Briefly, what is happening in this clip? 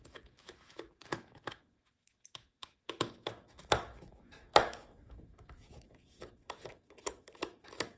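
Scattered light clicks, taps and scrapes of a small screwdriver working the screws and hard plastic of a laptop palm rest as a power button board is unscrewed and pried out.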